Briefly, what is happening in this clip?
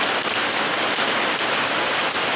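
Steady rain falling around and onto a metal carport roof, heard from underneath, with a constant hiss and many small, sharp drop ticks.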